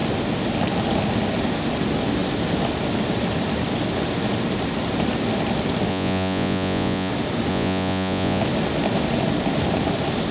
Königsheide, Südostallee, Berlin - ground water treatment plant
different part/position of the plant (using a 4m boom pole over the fence)
(Tascam DR-100 MKIII, SuperLux S502 ORTF)